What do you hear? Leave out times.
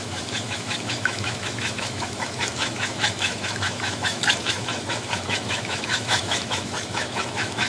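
A slotted spatula stirring and scrambling eggs into cooking tomatoes in a frying pan. A few taps come first.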